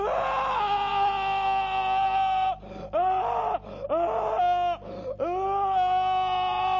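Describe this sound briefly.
A man screaming in high, drawn-out wails, acting out a scream of horror.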